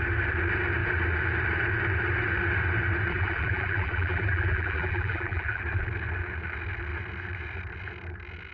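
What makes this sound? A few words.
RC aircraft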